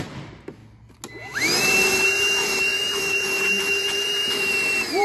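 Milwaukee cordless 2-gallon wet/dry vacuum switched on for a short test run. After a couple of clicks its motor spins up with a rising whine about one and a half seconds in, runs steadily for about three and a half seconds, then is switched off and winds down near the end.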